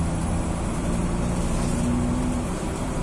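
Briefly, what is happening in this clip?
Diesel engine of a rear-engined VW 26.330 OTA city bus idling steadily.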